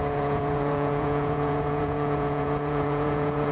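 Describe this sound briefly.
Kawasaki Z900's inline-four engine through a Zard full exhaust system, ridden under way. The engine pitch climbs slowly under throttle and drops sharply several times at gear changes.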